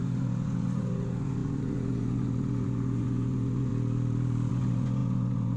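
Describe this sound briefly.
Two-stroke snowmobile engine, a Ski-Doo Summit's 800 E-TEC twin with an MBRP aftermarket can, idling steadily at a constant pitch.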